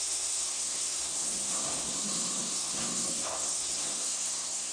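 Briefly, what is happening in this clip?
Paint spray gun spraying primer in a steady, loud hiss.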